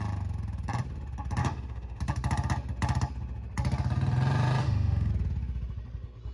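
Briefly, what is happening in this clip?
Royal Enfield Bullet 350 single-cylinder engine running and revved in blips.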